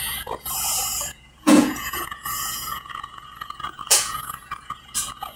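Sharp top-load automatic washing machine starting a spin-dry cycle: a low steady hum with short bursts of hissing and a loud clunk about one and a half seconds in, then lighter knocks.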